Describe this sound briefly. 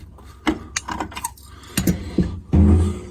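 Hand handling noises on a McCulloch Mac 10-10 chainsaw's air box and top cover as a homemade Scotch-Brite air filter is fitted: scattered clicks, scrapes and rubs.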